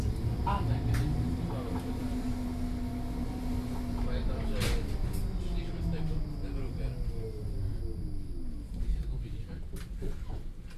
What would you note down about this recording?
Tram 4 between Porte de Hal and Gare du Midi, Polish or Russian people speaking.